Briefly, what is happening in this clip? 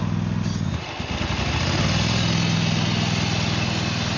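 Ride-on lawn mower's engine running steadily.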